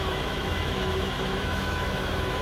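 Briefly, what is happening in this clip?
Volvo high-reach demolition excavator running steadily.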